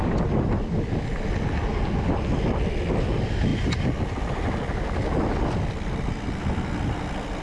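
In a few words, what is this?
mountain bike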